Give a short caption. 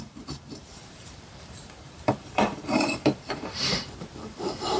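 A needle file rasping on the bare die-cast zinc-alloy cab of a Dinky Toys Bedford model truck. It starts as short, irregular scraping strokes with a few sharp clicks.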